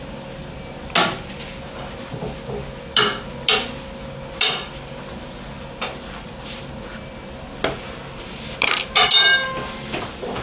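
Metal bakery utensils and pans clattering: a series of separate sharp knocks and clinks, with a quick cluster near the end where one piece rings briefly. A steady faint hum runs underneath.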